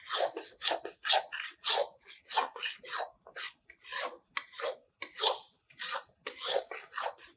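Steel spatula scraping and stirring a thick halwa mixture around a metal kadhai in repeated strokes, about two a second. The mixture is being roasted (bhuna) in ghee until it browns and stops sticking to the pan.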